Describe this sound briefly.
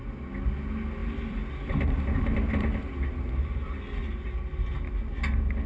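Four-wheel-drive vehicle driving over soft sand, its engine running with a heavy low rumble and a pitch that rises and falls as the revs change.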